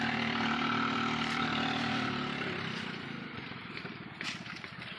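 A motor engine running steadily close by, then fading away about halfway through.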